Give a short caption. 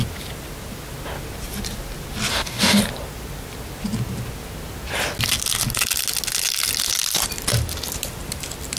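Poodle biting and crunching a dried, unsalted big-eyed herring (디포리) treat close to the microphone: scattered crisp crunches.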